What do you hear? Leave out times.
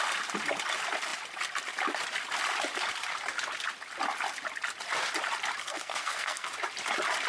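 Many fish splashing and thrashing in a seine net crowded into shallow pond water, a dense, continuous patter of small splashes and drips as hands work through the catch.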